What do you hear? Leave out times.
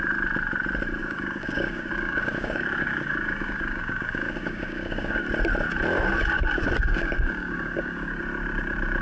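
Trials motorcycle engine running at low speed as the bike rides the course.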